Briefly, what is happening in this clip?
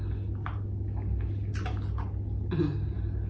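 A person eating: chewing.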